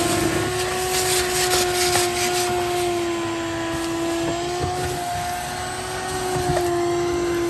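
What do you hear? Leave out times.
Shop vacuum running with a steady high whine that wavers slightly in pitch as the nozzle works the cab floor.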